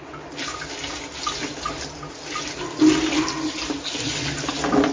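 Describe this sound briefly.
Cardboard chalk box and sticks handled softly over a low steady hum.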